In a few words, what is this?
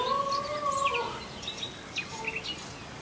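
bird call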